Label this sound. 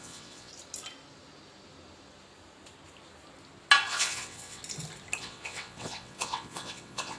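dog drinking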